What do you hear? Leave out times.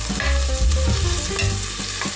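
Sliced onion and garlic sizzling in hot oil in an aluminium pot while a metal spoon stirs them, scraping and clicking against the pot, with repeated low thumps.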